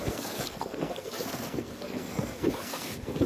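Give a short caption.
Paddle strokes from an inflatable kayak, the blades splashing and dripping into the sea in a loose repeating rhythm, with wind buffeting the microphone.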